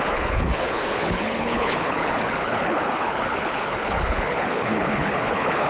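Steady rushing background noise, even and unbroken, with two short low bumps, about half a second in and again about four seconds in, and a faint click between them.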